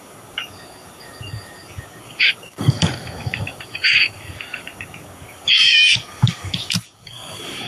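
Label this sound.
nuthatch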